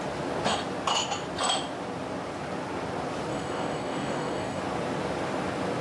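Three light clinks of dishes or glassware, about half a second in, over a steady background noise.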